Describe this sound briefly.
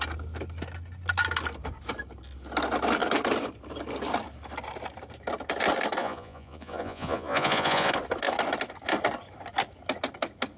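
Plastic toy garbage truck parts and toy bins clicking, clacking and rattling as they are handled: many sharp clicks in irregular runs, with a few longer rattling stretches.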